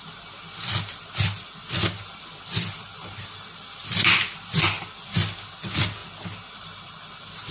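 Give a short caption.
Knife chopping shredded white cabbage on a cutting board: irregular sharp knocks of the blade striking the board.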